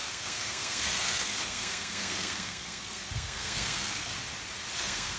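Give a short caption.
Crackling rustle of foil emergency survival blankets being shaken and waved, swelling and fading as they are swept through the air.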